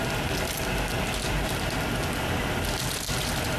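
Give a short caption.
Scattered light clicks, taps and scratches over a steady hiss as a small dog paws at, bites and tugs a hanging spring-bodied frog toy.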